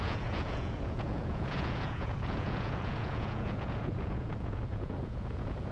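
Wind buffeting the microphone of a riding motorcycle, a steady heavy rumble, as the Kawasaki Ninja 650 rolls at around 50–65 km/h and slows a little, its engine running under the wind.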